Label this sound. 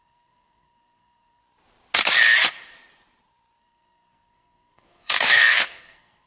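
camera shutter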